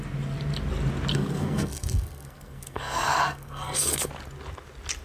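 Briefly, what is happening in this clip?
Close-miked chewing and mouth sounds of someone eating rice and chicken curry by hand, with many small clicks.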